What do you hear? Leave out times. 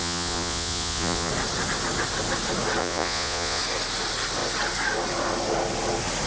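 Pressure washer's high-pressure water jet blasting rust and sludge off a cast-iron Chrysler 440 engine block and the wet concrete, a loud steady hiss over the washer's running motor.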